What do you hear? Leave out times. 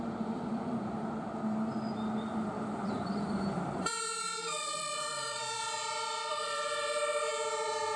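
Road noise and a heavy vehicle's engine with a steady low hum.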